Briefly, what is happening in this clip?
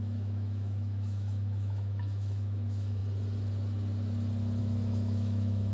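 A steady low hum.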